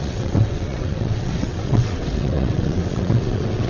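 Car cabin noise while driving slowly on a wet street in the rain: a steady low rumble of engine and tyres, with a couple of soft thumps, about half a second and two seconds in.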